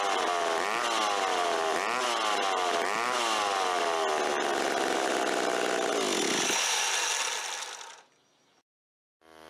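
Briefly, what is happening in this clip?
Two-stroke McCulloch chainsaw running, its engine revved up and down in quick blips.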